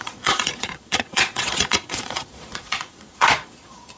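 Plastic DVD case being opened and the disc unclipped from its hub: a run of sharp plastic clicks and snaps, the loudest about half a second in and near the end.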